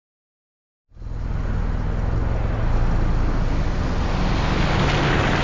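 Steady car sound, a low engine hum under road and traffic noise, starting suddenly about half a second in and building slightly.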